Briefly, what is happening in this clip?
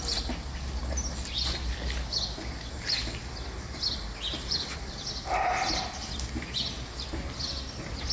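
Small birds chirping over and over in short high notes.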